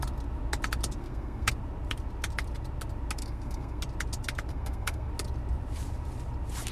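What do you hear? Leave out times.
Keyboard keystrokes: short, sharp clicks in uneven runs as terminal commands are typed, over a steady low hum.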